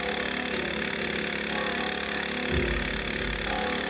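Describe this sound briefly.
A small engine running steadily.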